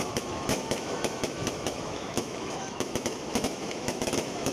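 Fireworks display: aerial shells bursting with dense crackling, rapid irregular sharp pops several times a second over a continuous sizzling crackle.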